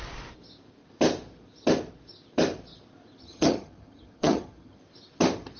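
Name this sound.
knocking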